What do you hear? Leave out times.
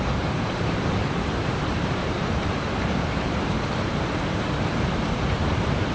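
Steady rain falling on trees and a lawn: an even hiss that holds level throughout, with no distinct drops or thunder standing out.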